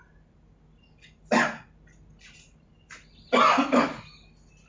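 A man coughing: one short cough about one and a half seconds in, then two louder coughs in quick succession about three and a half seconds in.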